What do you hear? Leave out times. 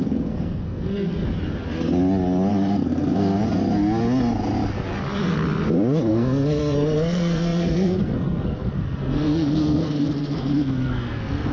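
Yamaha motocross bike's engine revving hard and easing off again and again, its pitch climbing with each burst of throttle and dropping as the rider shifts or rolls off.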